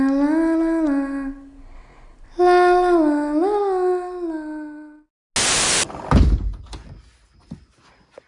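A little girl's voice humming a slow wordless 'la la la' tune in two short phrases, the pitch stepping down and back up. About five seconds in, a half-second burst of static-like noise, then a single heavy thump.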